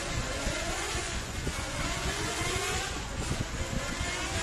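Electric 1/10 RC touring cars lapping a track: high motor whines glide up repeatedly as the cars accelerate out of corners, several overlapping, over a steady rushing noise.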